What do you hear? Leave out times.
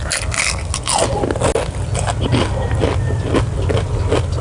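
Close-miked eating: crunchy bites and chewing of fried fish, rice and raw radish with dried anchovies, with sharp crunches scattered throughout.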